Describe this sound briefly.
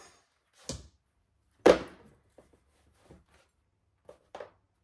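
Irregular knocks, clicks and handling noises.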